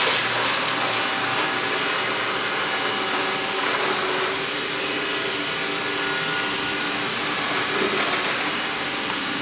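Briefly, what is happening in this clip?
Xiaomi Mi robot vacuum running steadily on a hard laminate floor, a continuous whirr of its suction and brushes as it cleans.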